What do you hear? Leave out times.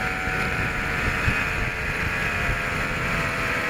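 Zipline trolley pulleys whining along the steel cable, the whine falling slowly in pitch as the rider slows, under heavy wind rumble on the microphone.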